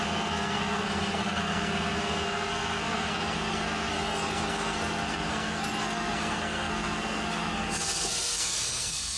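Steady machine hum that cuts out about seven and a half seconds in, as a loud hiss starts at the same moment.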